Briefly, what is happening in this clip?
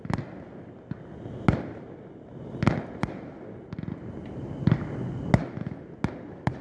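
Fireworks display.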